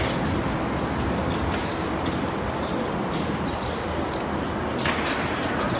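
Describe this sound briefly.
Steady low outdoor city background noise.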